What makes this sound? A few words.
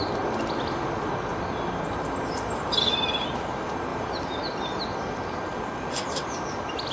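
songbird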